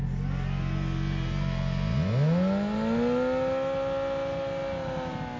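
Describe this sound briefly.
600 cc inline-four sport bike engine idling.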